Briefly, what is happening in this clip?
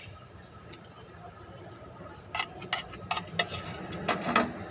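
Metal spoon clinking and scraping against a plate while eating.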